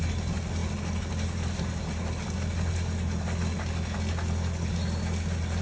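Yamaha WaveRunner jet ski engine idling steadily on its trailer with a garden hose connected to its flush port: a fresh-water flush of the engine's cooling system after riding, with water pouring out of the hull.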